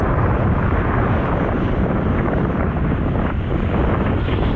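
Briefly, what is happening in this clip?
Strong wind buffeting the microphone of a camera on a windsurfing rig, a loud steady rush, over the splash of the board cutting through choppy water.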